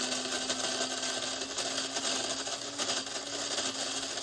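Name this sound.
coffee grinder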